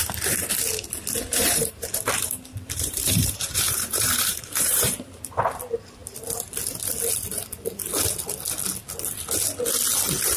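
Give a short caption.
Plastic snack wrappers crinkling faintly as a baby grabs and shakes them, in irregular bursts of rustling.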